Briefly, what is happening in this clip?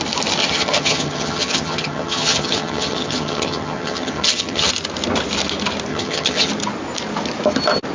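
Wrapping paper rustling and crinkling as hands fold and crease it around a canvas painting, with a few sharper, louder rustles along the way.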